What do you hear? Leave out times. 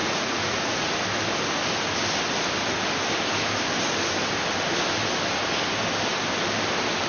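Steady, even rushing hiss with no distinct events.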